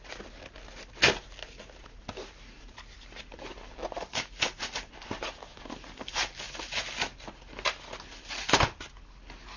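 Packaging being torn open and crinkled by hand: irregular crackling and snapping, with two sharp louder rips about half a second in and near the end.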